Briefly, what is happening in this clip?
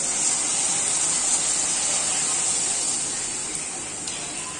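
Poori deep-frying in hot oil in a kadai.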